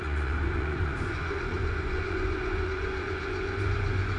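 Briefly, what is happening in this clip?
Truck cab noise while cruising on a motorway: a steady low engine rumble mixed with tyre and road noise.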